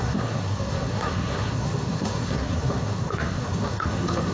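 A Maltese dog gnawing and chewing on a bone, with irregular small clicks and crunches of teeth on the bone.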